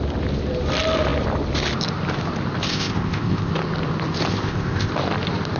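Boots of a small group of soldiers walking on a leaf-strewn gravel road, irregular steps, with a faint low rumble underneath. The sound stops abruptly near the end.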